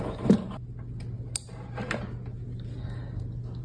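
A few sharp, light clicks over a steady low hum.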